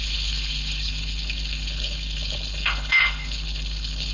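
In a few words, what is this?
frying butter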